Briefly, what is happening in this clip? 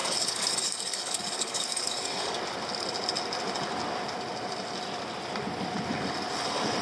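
Small boat's outboard motor running steadily.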